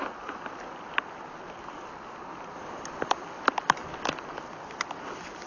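Rain falling: a steady hiss with a few scattered sharp ticks of drops.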